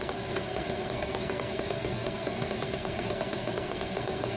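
Chinese diesel air heater running, being turned down from high to low speed: a steady hum from its blower, with a fast, even ticking of about four to five clicks a second that fits the fuel dosing pump pulsing at about 5 Hz.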